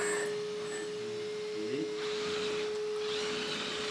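Hydraulic pump motor of a 1/14 LESU ET26L RC excavator running with a steady whine. A higher buzz cuts out about half a second in, and a hiss joins about two seconds in as the arm moves.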